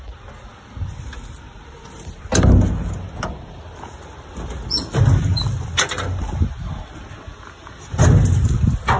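Metal equipment-compartment doors and latches on a 1964 Seagrave fire truck's body being opened and handled: a series of clanks and knocks, the loudest about two and a half seconds in, with low rumbling handling noise between.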